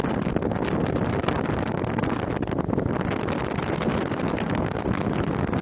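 Wind blowing hard across a phone's microphone on the deck of a moving ship, over the ship's steady rumble.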